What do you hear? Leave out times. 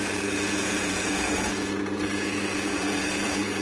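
Wood lathe running with a steady motor hum while a hand-held turning chisel cuts a spinning oak handle blank: a continuous scraping cut of steel on wood, broken by brief gaps where the tool lifts off.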